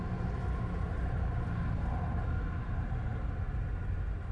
hidden sounds, omnidirectional microphones in two frequency-filtering trash bins at Tallinns main train station. the frequency is dictated by the amount of trash.